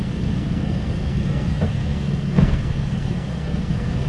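Toyota FJ Cruiser's 4.0 L V6 engine idling with a steady low rumble. A single sharp knock sounds about two and a half seconds in.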